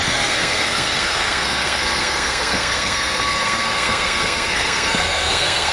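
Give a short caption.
Handheld electric heat gun running steadily: fan and hot-air hiss with a faint steady whine. It is blowing onto window tint film to heat-set it across the top edge of the glass.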